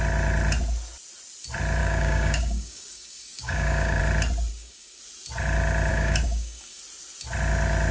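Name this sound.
air compressor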